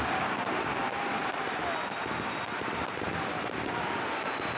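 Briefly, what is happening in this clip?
Fireworks and firecrackers going off over a stadium crowd: scattered sharp cracks over a steady crowd noise.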